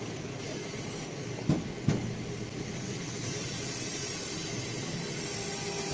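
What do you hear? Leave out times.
Steady mechanical background noise with a hiss, typical of machinery running in a factory workshop.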